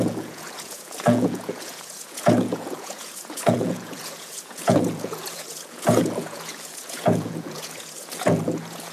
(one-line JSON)
{"title": "Clonmel Rowing Club, Co. Tipperary, Ireland - Suir Dragon Paddlers", "date": "2014-05-31 18:51:00", "description": "As part of the Sounding Lines Art Project we were privileged to be invited to go out paddling with the Suir Dragon Paddlers - CRC is a dragon boat team of breast cancer survivors their friends and families of all ages and abilities, set up in February 2013. Amazing for us to experience the team work and the beautiful sounds and the rhythms created by the paddlers.", "latitude": "52.35", "longitude": "-7.71", "altitude": "23", "timezone": "Europe/Dublin"}